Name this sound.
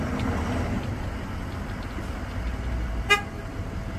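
truck engine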